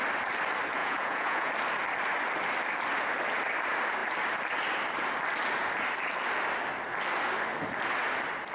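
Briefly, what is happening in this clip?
Audience applauding steadily.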